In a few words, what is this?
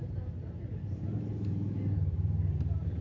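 vehicle engine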